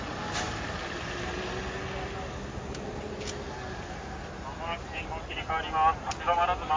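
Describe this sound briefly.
Road traffic dominated by large diesel route buses driving through an intersection.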